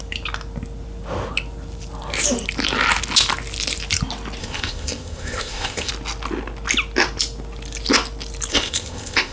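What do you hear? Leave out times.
Close-miked biting and chewing of cooked lobster meat, with irregular wet, crunchy mouth sounds.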